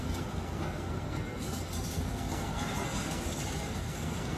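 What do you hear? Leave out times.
Diesel engines of heavy tracked hydraulic excavators running steadily in a continuous low rumble, with a knock now and then.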